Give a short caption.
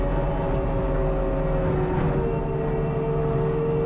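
ASV RT120 track loader's diesel engine working hard, with the steady whine of the hydraulically driven Fecon Blackhawk forestry mulcher head spinning and grinding brush.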